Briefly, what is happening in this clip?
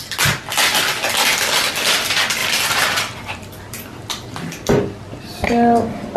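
Stiff plastic shrink wrap crinkling and tearing as it is pulled off a cylindrical toy container.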